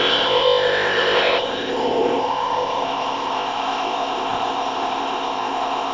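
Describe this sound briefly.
Harbor Freight benchtop thickness planer cutting solid oak boards.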